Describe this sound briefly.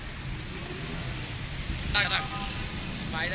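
City street traffic noise, a steady low rumble.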